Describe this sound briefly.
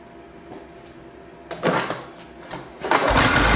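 A few light knocks and clicks.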